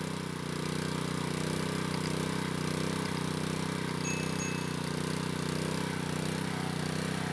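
Honda GX160 single-cylinder petrol engine picks up speed right at the start, then runs steadily at a raised speed. Its carburettor, just cleaned, is set to the richest mixture, and the engine is being left to run to clear deposits from the combustion chamber.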